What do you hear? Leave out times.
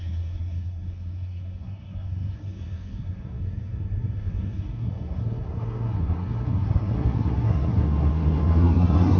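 Antique Brockway trucks' engines running as they drive past one after another.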